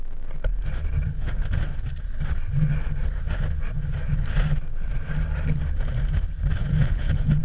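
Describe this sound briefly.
Wind buffeting a GoPro's microphone.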